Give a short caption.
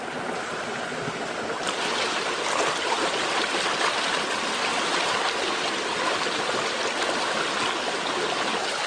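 Shallow rocky stream rushing and splashing over boulders in a steady watery rush.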